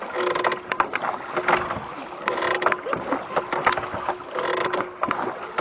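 Rowing strokes: a wooden oar blade splashing and churning through the water about every two seconds, with sharp clicks between the strokes.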